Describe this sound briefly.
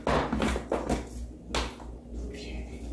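Hands turning over seasoned raw pork neck bones in a plastic container: a scatter of soft knocks and rustles of meat and bone against the plastic.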